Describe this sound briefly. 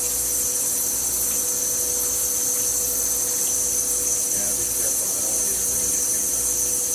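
Wire EDM machine cutting: the spark erosion along the 0.010-inch wire under a water flush makes a steady, high-pitched sizzling hiss over a steady machine hum.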